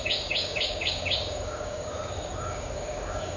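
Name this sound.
koel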